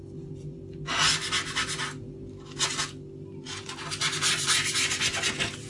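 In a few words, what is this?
scraping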